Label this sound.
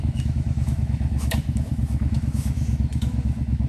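quad engine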